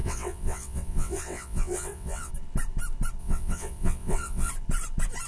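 Writing on a board, the tip squeaking and scratching in quick short strokes, several a second, as a word is written out in letters.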